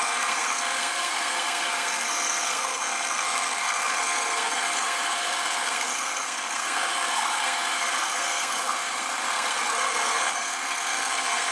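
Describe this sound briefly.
Small benchtop metal lathe running steadily, its chuck spinning while a cutting tool turns down the fitting end of a ramrod, a high cutting hiss coming and going over the motor's steady whine.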